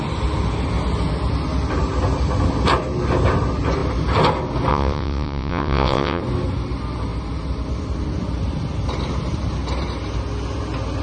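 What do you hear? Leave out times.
A vehicle's motor running steadily.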